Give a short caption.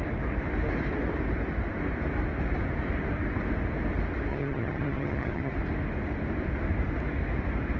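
A train running steadily, heard from inside the car: an even rolling noise that doesn't change or break.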